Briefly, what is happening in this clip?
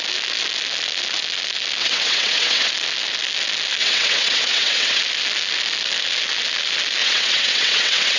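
A row of firework ground fountains hissing steadily as they spray sparks.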